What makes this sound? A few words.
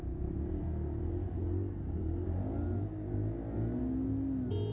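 motorcycle engine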